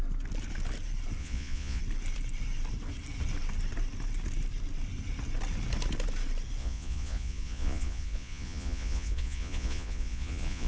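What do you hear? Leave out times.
Mountain bike descending a rough dirt trail at speed: wind buffeting the camera's microphone over the steady rumble of tyres on dirt and the rattle of the bike, with frequent sharp knocks as it rolls over rocks and roots.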